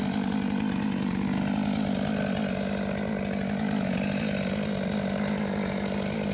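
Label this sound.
chainsaw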